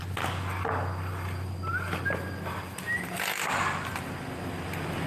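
A wooden plank being handled on a concrete floor: a few sharp knocks and light scrapes as it is brushed off and set in place, over a steady low hum.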